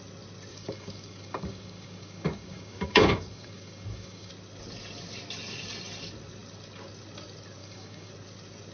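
Clinks and knocks of a glass mixing bowl and kitchen utensils being handled, a few separate strikes with the loudest about three seconds in. A brief soft hiss follows around the middle.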